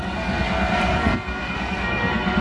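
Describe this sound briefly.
Union Pacific diesel freight locomotives passing close by with a heavy engine and wheel rumble.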